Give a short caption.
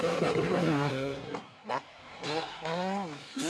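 GasGas MC250 two-stroke motocross bike's engine revving hard.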